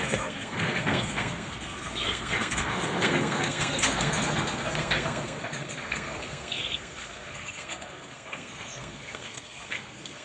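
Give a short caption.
Many caged small birds chirping over a steady low background rumble.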